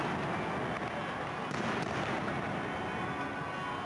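Aerial fireworks shells bursting: sharp bangs about two seconds apart over a continuous wash of noise.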